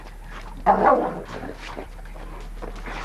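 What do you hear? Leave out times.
A German Shepherd and a gray wolf scuffling, barking and whining in several short bursts. The shepherd is stepping between the wolf and the man to protect him.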